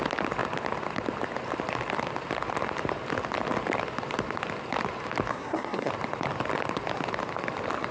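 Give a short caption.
Rain pattering on a surface close to the microphone: a dense, steady spatter of drops.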